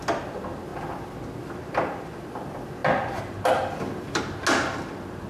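About six sharp plastic clicks and clacks, bunched mostly in the second half, as the parking-light wiring connectors behind the Chevy Colorado's grille are handled and plugged back in.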